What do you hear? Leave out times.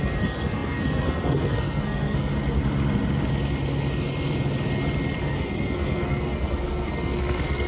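Jet engines of a Virgin Australia twin-jet airliner running at taxi power: a steady high whine over a low rumble.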